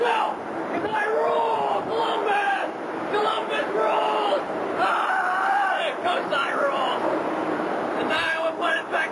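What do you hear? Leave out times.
Several people's voices talking and calling out over one another, the words unclear, like crowd chatter.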